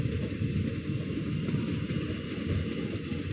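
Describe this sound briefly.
A Korail diesel locomotive pulling a Saemaeul passenger train away from the station and passing close by.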